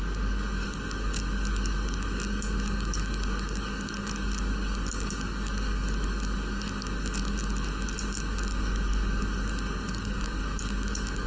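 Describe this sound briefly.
Steady hiss and low mains hum from a desk microphone, with faint computer mouse clicks scattered through it.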